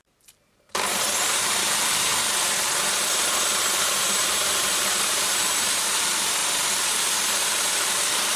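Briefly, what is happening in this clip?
Metal clinks and knocks as a spanner loosens and tightens the nut of an ER20 collet chuck to change a drill bit.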